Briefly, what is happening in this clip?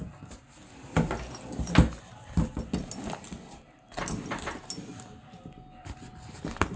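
Handling noise from a folding camping chair backpack: irregular clicks, knocks and light metallic clinks with rustling between them.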